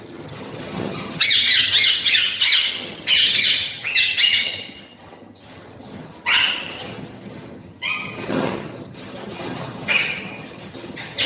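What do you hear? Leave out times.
Indian ringneck parakeets giving loud, harsh squawks again and again.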